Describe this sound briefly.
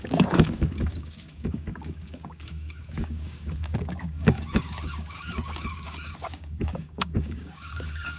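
Jet ski engine idling with a steady low hum, with knocks and clicks of fishing rod and gear handling.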